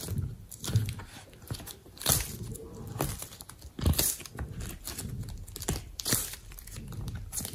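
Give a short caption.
Slime being kneaded and squished by hand, giving irregular sharp clicking crackles.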